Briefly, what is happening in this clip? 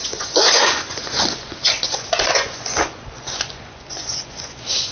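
Plastic packaging bag and styrofoam packing rustling and crinkling in irregular bursts as a monitor is unpacked.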